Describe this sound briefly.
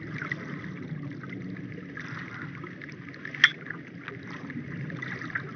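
Sperm whales heard through a directional hydrophone.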